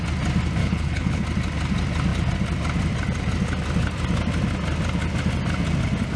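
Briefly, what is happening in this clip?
The V8 engine of a custom 1930 Ford Model A hot rod idling steadily.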